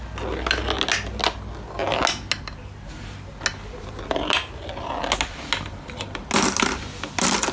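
Scattered sharp clicks of glass marbles and hard plastic marble-run pieces knocking together as they are handled on the track, with a louder, denser rattling burst near the end.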